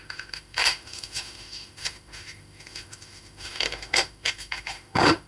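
Packaging of a liquid lipstick being handled and opened: scattered crinkling and tearing with sharp clicks, the loudest about half a second in and again near the end.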